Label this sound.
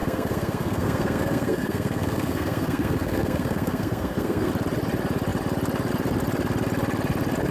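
motorcycle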